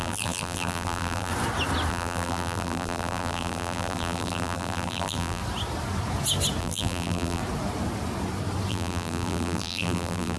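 Small songbirds giving short, high chirps in scattered clusters, the loudest about six and a half and nine and a half seconds in, over a steady low background rumble.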